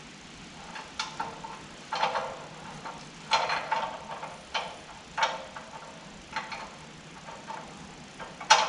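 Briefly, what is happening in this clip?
Hand ratchet wrench clicking as a bolt is tightened.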